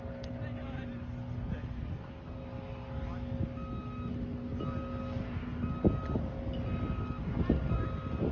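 A heavy vehicle's engine running steadily, with its reversing alarm beeping about once a second from about four seconds in: the vehicle is backing up.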